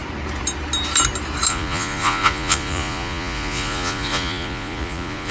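Small steel parts of a Buck Spitfire folding knife (liner, spacer and pins) clicking and clinking against each other as they are handled and fitted by hand: scattered light clicks, most in the first three seconds, over a steady low hum.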